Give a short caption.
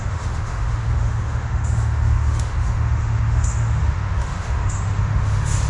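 Backyard bird-feeder ambience.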